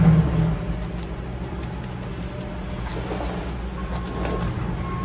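A steady low rumble, loudest in the first second and then even, with faint scrapes and light ticks from hands pressing potting soil down in a bonsai pot.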